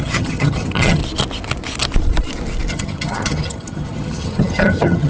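Cleaver cutting the head off a mackerel on a wooden chopping board: several sharp knocks of the blade against the wood, with handling sounds as the fish is worked by hand.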